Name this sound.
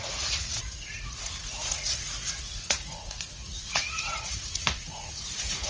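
turkey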